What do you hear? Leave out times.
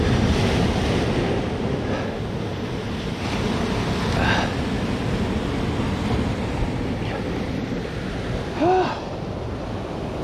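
Surf breaking and washing over rocks, with wind buffeting the microphone.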